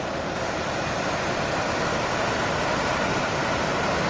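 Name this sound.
airliner cockpit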